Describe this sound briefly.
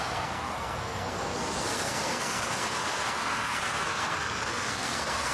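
Steady highway traffic with cars swishing past.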